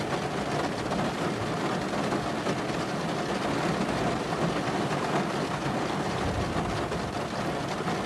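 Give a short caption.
Steady rain falling on a car, heard from inside the cabin: an even, unbroken wash of rain on the roof and glass, muffled by the car body.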